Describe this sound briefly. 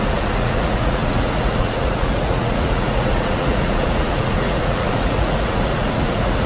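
Hair dryer running continuously, mixed with pink noise: a steady, even rushing hiss with a faint high whine and no change in level.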